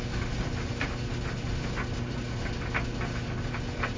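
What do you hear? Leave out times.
Commercial laundromat tumble dryer running with a steady low motor hum and scattered light clicks.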